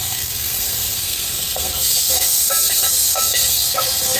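Dove breasts frying in butter in a cast-iron skillet: a steady sizzle that grows louder about two seconds in, with a run of short clicks through the second half.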